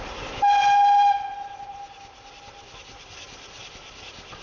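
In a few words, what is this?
steam train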